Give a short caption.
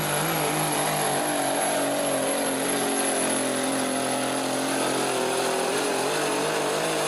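Semi truck diesel engine under full load pulling a weight sled.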